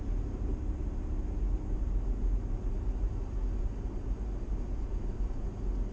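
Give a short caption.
Steady low rumble of a vehicle's engine and road noise heard from inside the cab while driving at an even pace.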